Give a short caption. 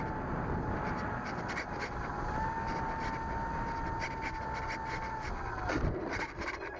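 RC airplane's motor and propeller whining steadily at a fairly constant pitch, with wind rushing over the onboard camera's microphone.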